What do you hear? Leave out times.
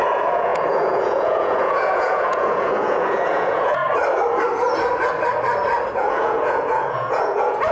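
Many shelter dogs barking, yelping and whining at once in their kennels.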